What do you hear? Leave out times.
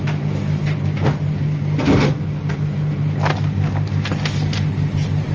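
Printed paper booklets and a cardboard box being handled.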